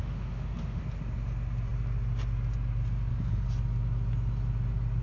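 Kobelco SK210 excavator's diesel engine idling, a steady low hum that grows slightly louder about a second in.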